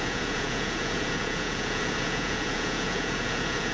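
Steady drone of an idling semi-truck diesel engine, heard inside the cab.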